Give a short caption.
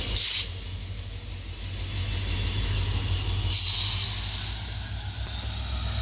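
Two EMD WDP4B diesel locomotives, 16-cylinder two-stroke EMD 710 engines, running as they pull a passenger train past, with a deep steady drone and a faint high whine. Two bursts of air hiss cut in.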